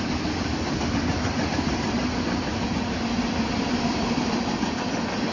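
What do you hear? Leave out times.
Freight cars of a BNSF manifest train rolling past, their steel wheels on the rail making a steady, loud noise.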